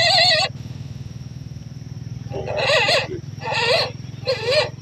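An animal bleating in wavering, quavering calls. One long bleat cuts off less than a second in, then three shorter bleats follow about a second apart, over a steady low hum.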